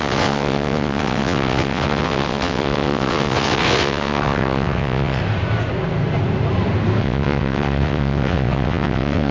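Several V8 dirt-track Sportsman stock cars racing at full throttle, the pack passing close, loudest near the start and again about three seconds in, then a steadier engine drone.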